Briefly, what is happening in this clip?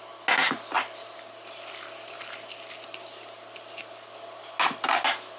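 Utensils and small containers clinking against a stainless steel mixing bowl as ingredients are tipped in.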